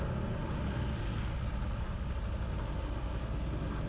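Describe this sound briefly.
Motorcycle engine running steadily while riding, with wind rumble on the microphone.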